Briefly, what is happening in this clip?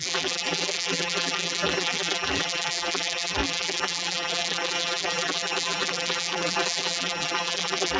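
Steady rain falling.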